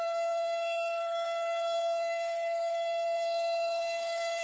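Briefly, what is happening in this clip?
Federal Signal 2001-DC outdoor warning siren sounding a loud, steady single tone during a test. Its rotating horn makes the sound swell and fade gently as it turns toward and away.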